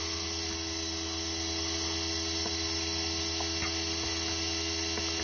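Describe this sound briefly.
AC motor driven by a homemade three-phase IGBT inverter, running with a steady electrical hum at about 220 V on the DC bus, running smoothly. A few faint clicks come from buttons being pressed on a handheld scope meter.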